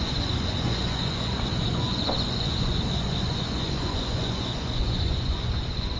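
Crickets trilling steadily in one high, even, finely pulsing chirr, over a low rumble.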